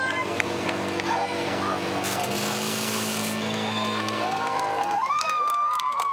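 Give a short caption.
Portable fire pump engine running at steady high revs as it drives water through the hoses, with people shouting and cheering over it.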